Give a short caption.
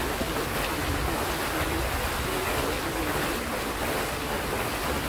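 A tall fountain jet in a pond, its column of water falling back and splashing onto the surface in a steady, even rush.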